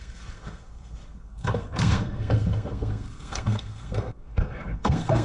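Handling clunks of a metal cake tin holding a loaf, lifted off a wire cooling rack with an oven glove. There is one louder clunk about one and a half seconds in, then a quick run of sharp knocks near the end.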